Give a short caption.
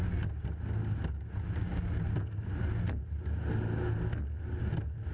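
Racing powerboat's engines running hard at speed, mixed with rushing wind and water noise. The higher part of the sound keeps dipping for a moment at uneven intervals.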